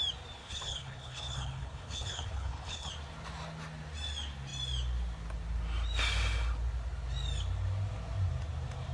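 A bird chirping over and over, short high arched chirps about one every second, over a low rumble. A brief hiss comes about six seconds in.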